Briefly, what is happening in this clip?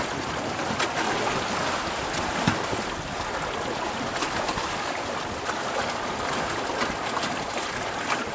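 Steady rush of water streaming past the hull of a small sailboat heeled under sail, with small splashes.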